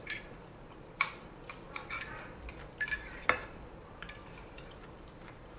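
A metal spoon clinks and scrapes against a ceramic bowl as food is scooped from it. The clinks come irregularly, about a dozen of them, and the sharpest is about a second in.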